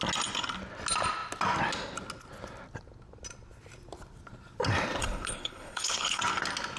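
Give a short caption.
Steel wrenches clinking and clanking against gas pipe fittings and each other while the pipe is worked off the furnace gas valve and the tools are set down, in irregular clusters of sharp metallic knocks.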